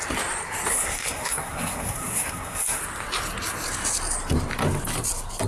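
Handling noise from a spandex cover being pulled over and hooked onto a velomobile's plastic bodywork: scattered light clicks and ticks, with two dull thumps about three-quarters of the way through.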